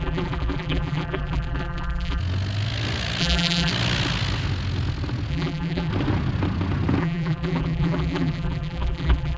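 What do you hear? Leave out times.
Light single-engine aircraft's piston engine and propeller running steadily, with a steady low drone.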